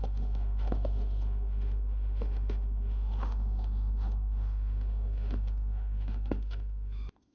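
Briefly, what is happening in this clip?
Close-miked chewing of baked clay pot pieces: many small, sharp crunches and gritty grinding over a steady low hum.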